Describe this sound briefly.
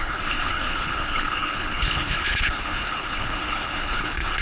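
Mountain bike rolling along a paved road, heard from a camera on the bike: a steady rush of wind and tyre rumble.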